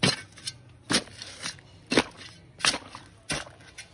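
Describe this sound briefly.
A spade being driven into soil.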